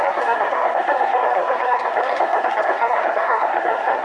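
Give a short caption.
LGB garden-scale model freight cars rolling past close by on the layout's track: a steady rolling noise with faint clicking from the wheels.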